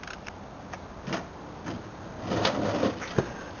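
Handling noise: a few sharp knocks and clicks with some rustling, the loudest cluster about two and a half to three and a half seconds in, as a box is picked up and opened.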